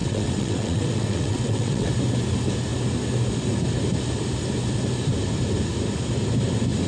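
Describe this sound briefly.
Express passenger train running, heard from aboard a coach: a steady rumble of wheels on the track with clattering clicks over rail joints.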